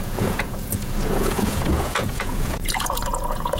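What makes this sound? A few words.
pouring liquid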